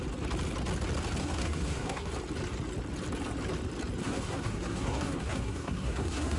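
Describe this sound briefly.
Jiang Dong 196cc single-cylinder Honda-clone go-kart engine running loudly as the kart is driven.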